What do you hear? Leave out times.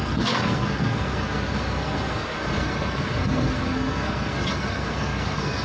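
Komatsu WB150 backhoe loader's diesel engine running as the machine manoeuvres.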